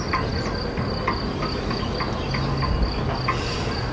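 Cricket chirping in a steady, evenly pulsing high trill, with scattered faint clicks underneath.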